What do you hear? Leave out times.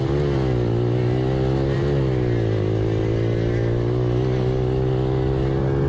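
Racing ATV engine running hard, heard close up from the machine itself. Its pitch climbs and drops repeatedly as the throttle is worked on and off and the rider shifts over rough dirt and grass trail.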